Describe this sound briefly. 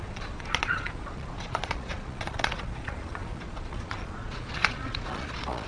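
Dry bamboo strips of a hand-woven basket clicking and crackling as they are handled and worked, at an irregular pace with a few sharper snaps.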